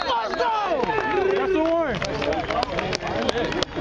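Several people yelling and cheering at once, celebrating a touchdown, their voices overlapping. A few sharp clicks come in the second half.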